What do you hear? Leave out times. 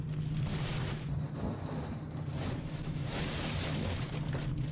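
Clutter being handled and bagged: plastic bags rustling, with knocks and clattering of wire, plastic and other junk.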